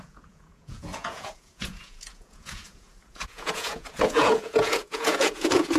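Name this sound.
metal pipe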